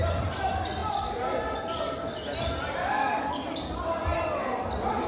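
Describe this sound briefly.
Basketball gym game noise: many spectators' voices and a ball dribbling on the hardwood court.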